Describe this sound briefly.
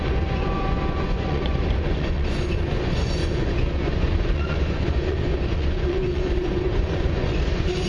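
Freight train of covered hopper cars rolling past: a steady rumble and rattle of wheels on rail.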